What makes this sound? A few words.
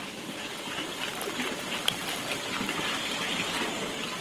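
running water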